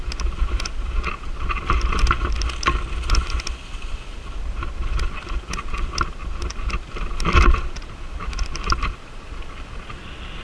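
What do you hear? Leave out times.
Mountain bike clattering and rattling as it rides fast down a rooty dirt trail, with a steady low rumble and many small knocks from the bike over roots.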